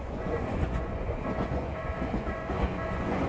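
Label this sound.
level crossing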